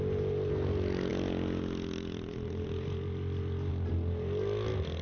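Scooter engine of a jet ski converted to run on wheels, running steadily under throttle as it is ridden across dirt. Its pitch sags a little and then climbs again near the end.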